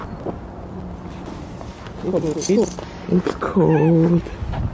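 A person's voice making two short wordless sounds, the first about two seconds in and the second, longer one about three and a half seconds in.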